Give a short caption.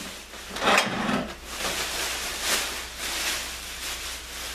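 Unpacking a heavy benchtop planer.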